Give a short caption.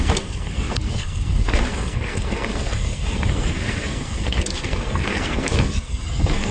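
Wind rumbling on the microphone of a camera riding on a Yeti SB150 full-suspension mountain bike as it descends a dirt trail at speed, with tyres on loose dirt and frequent clicks and knocks as the bike rattles over roots and rocks.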